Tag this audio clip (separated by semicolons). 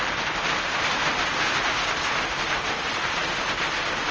field-recording; nature